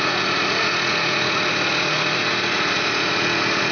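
Opel Vectra car engine running steadily, an even unbroken hum.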